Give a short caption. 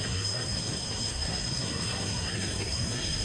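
Steady chorus of night insects, crickets calling, a constant high-pitched ring.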